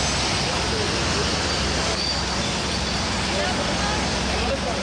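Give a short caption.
Busy city-street ambience: vehicle engines and traffic running under the voices of a crowd.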